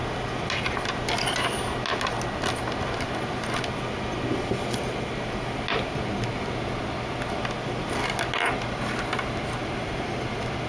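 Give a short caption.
Handling noise as a 2.5 mm jack adapter cable is plugged into a phone and fitted to earphones: scattered small clicks, taps and rubs of plastic and metal parts.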